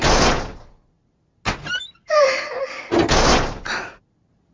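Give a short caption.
A locker door banging and thudding in several separate hits as it is pounded on and pulled open.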